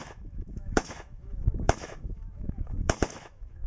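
Rifle shots from a firing line of several shooters, about one a second, with two almost together about three seconds in, five in all. Each shot is a sharp crack with a short echo trailing after it.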